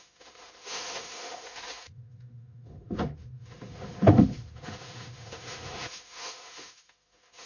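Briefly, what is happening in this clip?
Handwork on a wooden birdhouse: scattered short scrapes, rustles and knocks as gaps in it are caulked with jute.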